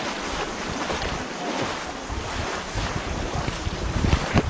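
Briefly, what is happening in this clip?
Shallow muddy water splashing and sloshing as people wade through it.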